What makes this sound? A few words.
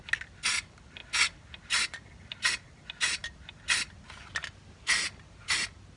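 spray paint can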